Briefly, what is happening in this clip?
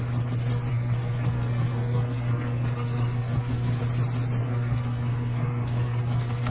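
Washing machine running with a steady, unchanging low hum and a few faint ticks.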